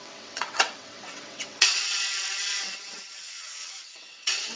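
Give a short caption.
Maktec abrasive cut-off saw cutting through square steel tubing.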